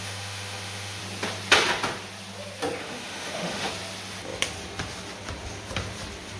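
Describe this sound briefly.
Knocks and clatters of kitchen handling at a countertop deep fryer and its basket.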